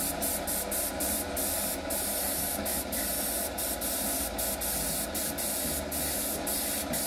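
Badger 200NH single-action airbrush spraying road-stripe paint: a steady hiss of air and paint, broken by many brief gaps as the spray is interrupted.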